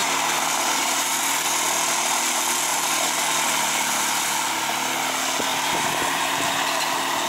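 Old Mariner outboard motor running steadily under way, with a freshly replaced water-pump impeller and its cooling water flowing. A few faint knocks come about two-thirds of the way through.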